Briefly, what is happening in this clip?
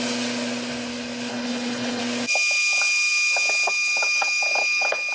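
Hot-air rework station in use on a laptop logic board to lift the BIOS chip: a steady electrical hum with one sharp click.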